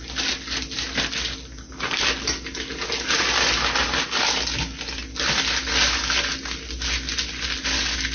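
Thin plastic bag crinkling and rustling as hands squeeze and work marinated raw chicken breasts out of it into a pot, in irregular spells with brief pauses.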